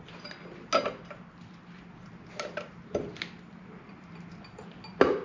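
Steel screwdriver tips clinking and scraping against a motorcycle wheel hub while prying out the dust cap: a handful of sharp metallic clinks, the loudest about half a second in and near the end.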